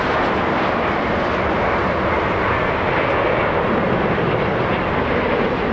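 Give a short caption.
Steady rushing jet aircraft engine noise, even and unbroken, with no rise or fall.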